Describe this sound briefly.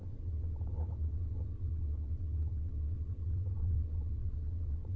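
Land Rover 5.0 V8 cold-starting, heard from inside the cabin.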